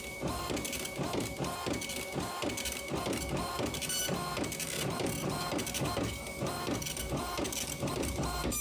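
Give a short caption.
Desktop printer printing a page: the print head buzzes across line after line.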